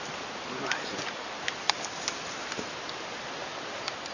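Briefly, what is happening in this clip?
Steady outdoor hiss of wet forest ambience.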